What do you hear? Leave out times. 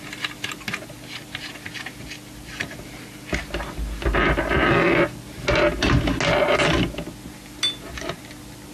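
Handling noise on a workbench.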